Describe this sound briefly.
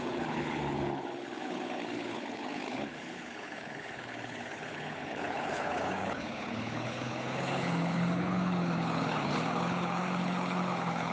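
Diesel semi trucks pulling a weighted sled under heavy load, engines revving up and down, with a high whistle rising and falling above them.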